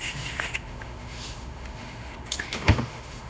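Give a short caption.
Cardstock being handled: light paper rustles and small clicks.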